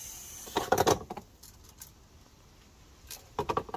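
Sharp plastic knocks and rattles from handling the front storage hatch and compartment of a Sea-Doo FishPro Trophy jet ski: a loud cluster about a second in and another near the end.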